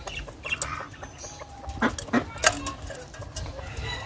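Caged quail giving short, scattered 'chup' calls, a handful of separate sharp notes over a few seconds, which the keeper puts down to feeding time.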